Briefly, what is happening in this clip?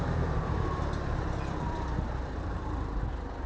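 Street traffic noise: a steady low rumble of road vehicles, with a few short clicks.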